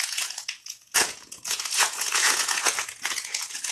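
Wrapper of a 2021-22 Upper Deck CHL hockey card pack crinkling as hands tear it open and pull it off the cards, with a sudden louder burst about a second in.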